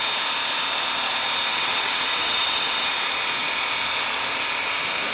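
Hand-pump pressure sprayer's wand hissing steadily as it sprays a mist of degreaser, stopping abruptly near the end.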